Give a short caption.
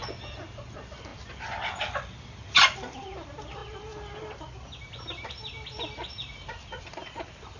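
Flock of chickens clucking.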